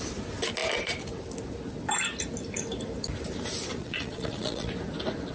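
Sparkling water poured from a plastic bottle into a glass of drinking vinegar, a faint pour and fizz. A short cluster of sharp clicks about half a second in, as the bottle is handled.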